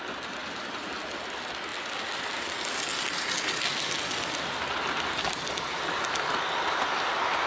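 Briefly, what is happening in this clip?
Model trains running around the layout: a steady whir of wheels on the track and small motors.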